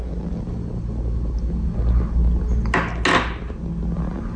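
Steady low hum, with two short rustling handling noises about three seconds in as the hand-held capacitor and camera are moved.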